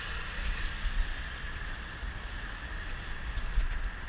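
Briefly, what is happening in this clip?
Steady rush of wind over the microphone and tyre noise of a bicycle riding on an asphalt street.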